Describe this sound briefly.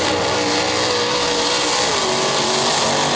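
Big-tire mud-bog truck engines running loud and revving, the pitch rising and falling again and again as the trucks are driven through deep mud.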